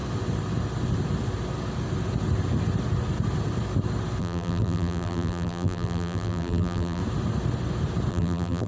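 Boat engine running steadily, with a low rumble of wind on the microphone.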